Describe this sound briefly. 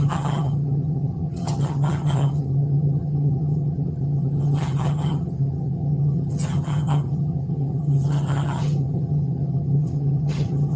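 A drinking glass pressed down through rolled dough onto the countertop, cutting out small rounds.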